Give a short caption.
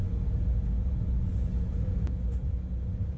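Cabin noise inside an Embraer E175 regional jet: a steady low rumble with a constant hum from its GE CF34 turbofan engines, and a few faint rattles.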